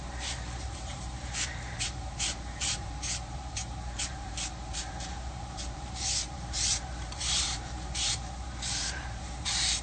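A wet wipe rubbed over a painted, stencilled panel in short quick strokes, wiping off paint: a soft scrubbing, about two strokes a second with small pauses between them.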